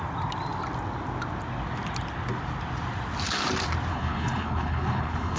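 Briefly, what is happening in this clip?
Hot boil water sloshing and trickling as crawfish are scooped out of the boil pot.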